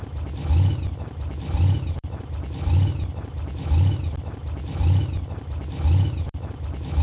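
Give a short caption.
Blown Camaro engine with a chrome roots-type supercharger running at idle, loud and lumpy.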